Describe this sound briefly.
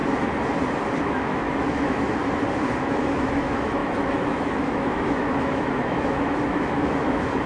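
Onboard running sound of a JR East 209 series 500-subseries electric train: steady rolling and motor noise with one low tone held throughout, and the air conditioning running.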